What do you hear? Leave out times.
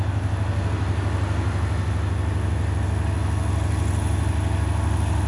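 EMD SD39-2M diesel-electric locomotive approaching at the head of a freight train, its low engine rumble growing steadily louder as it nears.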